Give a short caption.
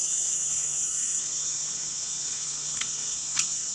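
Steady, high-pitched drone of insects in the forest.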